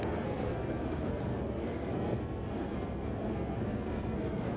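Steady road and wind rumble inside a car moving at freeway speed through a dust storm's high winds.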